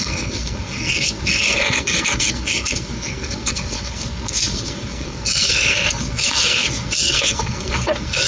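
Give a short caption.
Felt-tip marker rubbing across paper in repeated colouring strokes, heard faintly as short bursts of scratchy hiss.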